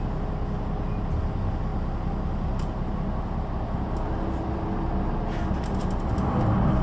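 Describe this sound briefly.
Engine and ZF automatic gearbox of a 2005 Solaris Urbino 12 III city bus running steadily.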